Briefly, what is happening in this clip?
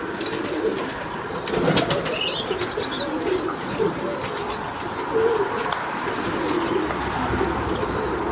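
Flock of Iranian domestic pigeons cooing continuously, many low coos overlapping, with faint high chirps now and then.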